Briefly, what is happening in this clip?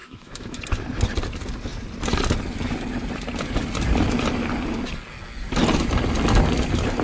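A YT downhill mountain bike riding fast down a dirt trail.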